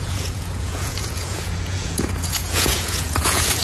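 Light rustling and a few small clicks and taps from movement and handling on gravel and dry leaves, over a steady low rumble.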